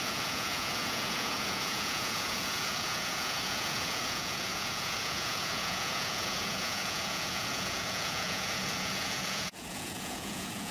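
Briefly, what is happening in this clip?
John Deere S690i combine harvester running steadily as it harvests grain maize.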